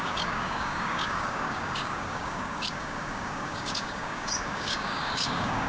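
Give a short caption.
A horse grazing.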